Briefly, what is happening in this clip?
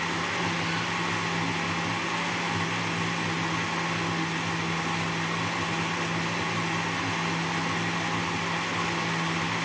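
Electric countertop blender running steadily with a constant motor whine, blending a batch of pumpkin punch.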